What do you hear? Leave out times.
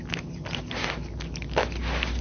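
A cat eating wet food chunks in sauce from a saucer, close to the microphone: wet chewing and mouth sounds with many sharp, irregular clicks.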